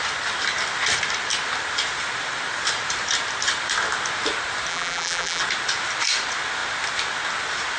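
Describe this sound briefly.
Irregular light clicks and taps of a corgi puppy's teeth and mouth on the wire bars of a metal playpen, a few of them sharper than the rest.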